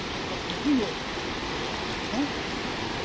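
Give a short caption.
Steady rushing of a flood-swollen river, with a few faint voices now and then.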